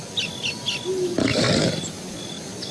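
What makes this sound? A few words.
tiger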